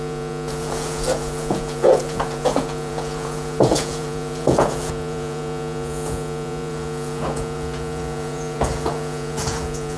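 Steady electrical mains hum with a few brief knocks, the loudest about one and a half, three and a half and four and a half seconds in.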